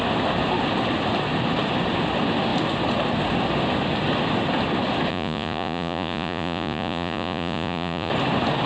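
Heavy rain falling steadily: an even hiss with a few louder drips, one standing out about five and a half seconds in.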